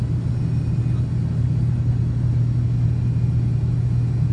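Turboprop airliner's engine and propeller running in flight, heard from inside the cabin: a loud, steady low drone with a strong even hum from the propeller.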